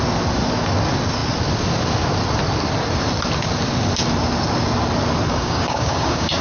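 Butter and chicken fat sizzling in a cast iron Dutch oven as a steady hiss. Several sharp pops and crackles come from about three seconds in.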